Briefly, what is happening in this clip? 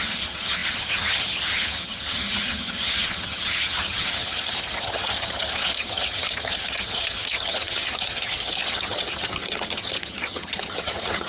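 A wire whisk beats butter and sugar against the side of a bowl, a dense, scratchy scraping.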